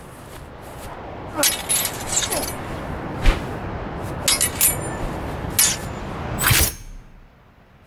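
Steel swords clashing: about six sharp, ringing blade strikes in quick succession, over a steady rushing noise that drops away near the end.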